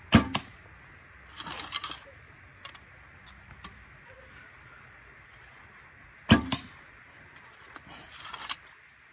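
Two shots from a Sav Archery JigSaw Phi traditional bow, about six seconds apart: each a sharp snap of the string on release. Each shot is followed about a second and a half later by a short rattling clatter.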